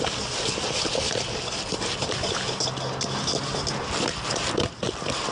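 Seasoned barracuda pieces being tossed in a stainless steel bowl to coat them, with irregular soft knocks and slaps against the metal and one louder knock about four and a half seconds in.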